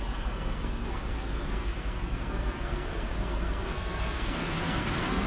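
City traffic on a rain-soaked road: the steady tyre hiss of cars on wet pavement, with a city bus's engine passing, growing a little louder in the second half.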